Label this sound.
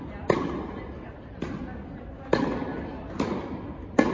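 tennis ball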